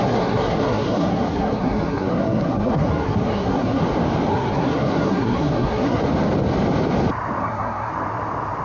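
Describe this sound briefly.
Surf breaking and washing up a sandy beach in strong wind: a steady, loud rushing with deep rumble.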